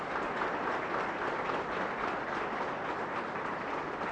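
A hall audience applauding steadily, a dense patter of many hands clapping.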